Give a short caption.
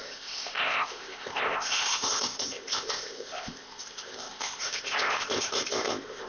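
Many marbles rolling down a plastic GraviTrax marble-run tower and its rails, clicking and clattering against the track pieces and against each other in a long run of rattling bursts.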